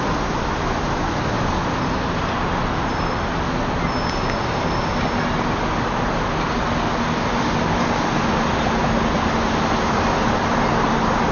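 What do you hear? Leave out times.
Steady city road traffic: cars and other motor vehicles running past on a busy road, with a low engine hum rising and fading.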